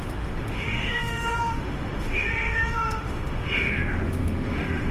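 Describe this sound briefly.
An animal calling over and over: about eight short calls, each falling in pitch, over steady low street background noise.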